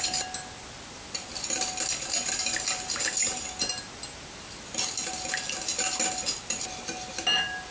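Wire whisk beating against a glass bowl, a rapid metallic clatter in three bouts with short pauses between and a single clink near the end, as olive oil is whisked a little at a time into a wine-vinegar dressing.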